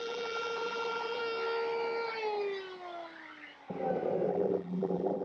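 Electric router's high-speed motor running at a steady high whine, then winding down in a long falling pitch after it is switched off. About four seconds in, a rougher, noisier sound takes over, with a short break near the end.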